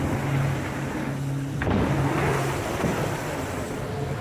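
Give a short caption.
Mountain bike riding on a dirt track: a steady rolling noise from the tyres.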